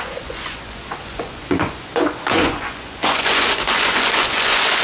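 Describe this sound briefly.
A few knocks as a laptop power adapter and its cables are set down on a wooden table.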